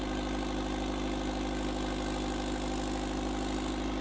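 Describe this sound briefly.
A few faint knocks.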